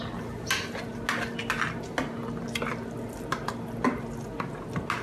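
Thick mashed cauliflower mixture being poured out of a mixing bowl into a glass baking dish, with about ten light, irregular knocks and clicks of bowl and dish.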